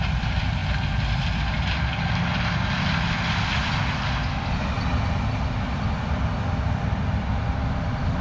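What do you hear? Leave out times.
John Deere S780 combine harvesting corn.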